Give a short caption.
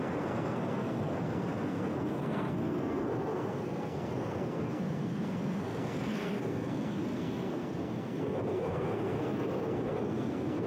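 A moving vehicle's steady rush of wind and road noise, with engine hum that rises and falls slightly.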